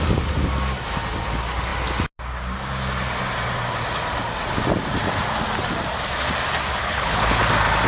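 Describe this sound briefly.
2001 Sterling LT8500 dump truck's Caterpillar 3126 inline-six turbo diesel running as the truck drives slowly by. The engine note rises and falls with a whine that glides in pitch.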